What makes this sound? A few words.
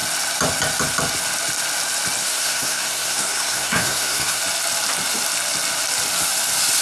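frying food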